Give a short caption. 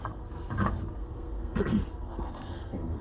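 Steel plate being shifted and set into place: irregular knocks and scrapes of metal on metal.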